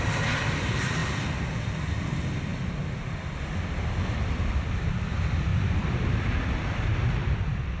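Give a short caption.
Boeing 737-800's CFM56-7B24 turbofans spooling up for takeoff.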